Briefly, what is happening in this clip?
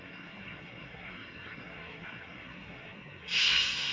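E.656 electric locomotive rolling slowly, with a steady low rumble.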